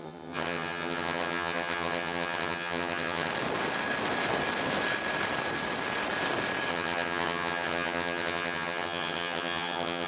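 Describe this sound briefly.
Jet engine noise.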